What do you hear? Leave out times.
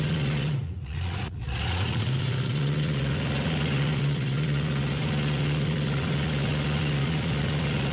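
Pickup truck engine held at high revs under load while pushing nose to nose against another truck.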